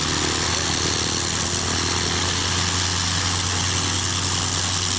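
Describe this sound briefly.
1913 Caudron G.III biplane's engine running steadily on the ground.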